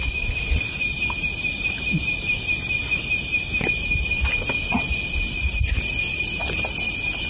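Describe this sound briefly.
Steady chorus of night insects, crickets trilling at an even high pitch, with a few faint clicks and rustles of a hand grabbing among dry leaves and grass.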